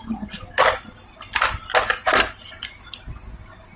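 Metal multimeter probe tips scraping and clicking against the bare wire ends of a phone charger lead, a handful of short scratchy clicks with the loudest a little past two seconds in, as the probes are worked into firm contact.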